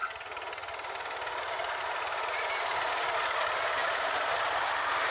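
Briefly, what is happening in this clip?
Miniature live-steam locomotive and its passenger cars running across a steel girder bridge, the rapid clatter of wheels on the rails growing louder as the train draws close and passes.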